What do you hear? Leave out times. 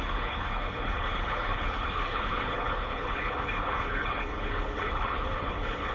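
CB radio receiver on the 27 MHz AM band giving out continuous hiss and static, with garbled, distant voices breaking through it, over the low road rumble of the car.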